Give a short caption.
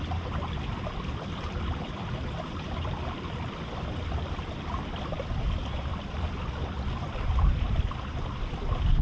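River water flowing steadily, an even rushing of the current.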